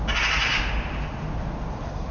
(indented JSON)
{
  "title": "Berlin Bürknerstr., backyard window - magpies and dun crows",
  "date": "2013-02-10 13:45:00",
  "description": "magpies and dun crows get excited about something\n(sony pcm d50)",
  "latitude": "52.49",
  "longitude": "13.42",
  "altitude": "45",
  "timezone": "Europe/Berlin"
}